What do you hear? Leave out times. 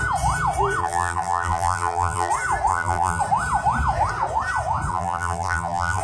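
Emergency-vehicle siren on a fast yelp.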